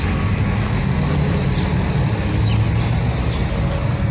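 Steady low outdoor rumble, with a few faint, short bird chirps scattered through it.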